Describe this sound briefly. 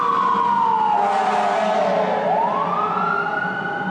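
A fire engine idling.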